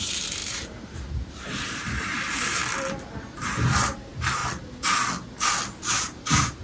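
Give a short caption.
Double-edge safety razor (Razorock Superslant L2++ with a Triton blade) scraping through lathered stubble: a couple of longer strokes.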